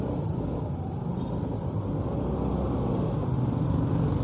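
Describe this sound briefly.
Motorcycle engine running at low speed with road noise, in slow, dense traffic with the engines of nearby cars and scooters around it.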